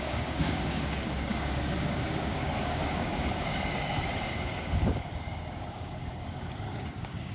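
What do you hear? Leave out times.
DAF N 3300 DKX truck's turbocharged, intercooled six-cylinder diesel running as the truck drives off.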